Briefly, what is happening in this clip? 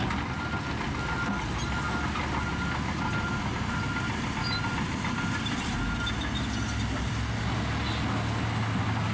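Heavy diesel earthmoving machinery running under load, steady throughout.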